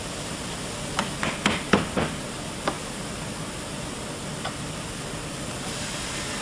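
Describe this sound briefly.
Steady hiss of a furniture factory floor.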